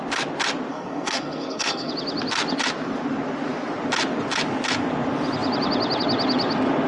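Camera shutter clicking: about ten single shots at uneven spacing, some in quick pairs. Twice in between comes a short, fast run of faint high ticks, and a low steady hum sits underneath.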